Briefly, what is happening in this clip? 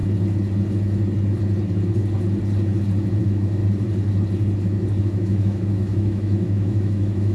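Old washing machine's motor running with a steady low hum that does not change.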